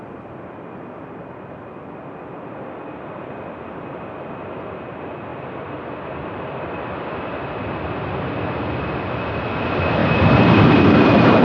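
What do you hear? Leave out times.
Jet airliner passing close.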